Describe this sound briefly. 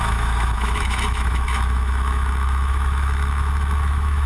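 Go-kart engine running hard at speed, heard from an onboard camera, its pitch stepping down and back up a few times as the kart lifts and accelerates through corners and straights.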